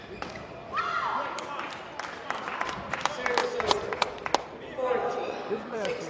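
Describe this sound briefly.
Badminton rally on a hall court.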